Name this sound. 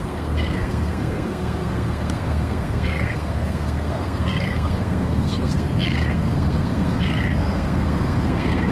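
bird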